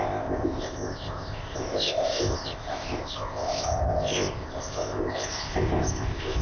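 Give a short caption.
Small birds chirping: many short, high chirps repeating, with lower calls now and then beneath them.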